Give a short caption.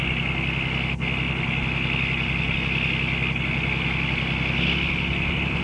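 Steady drone of machinery aboard a cod longlining boat: an engine running evenly.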